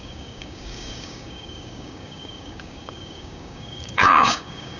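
A man's loud, short gagging cry about four seconds in, his reaction to eating a crawdad. Behind it, a faint, steady, high insect tone.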